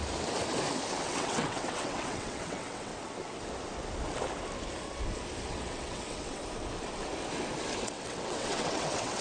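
Small waves washing and splashing against the rocks at the shoreline, with a strong wind buffeting the microphone in irregular low rumbles.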